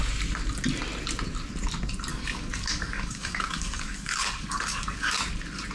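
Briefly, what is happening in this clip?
Two Shiba Inu dogs chewing raw salmon heads and bones, with a steady run of irregular wet crunches and clicks.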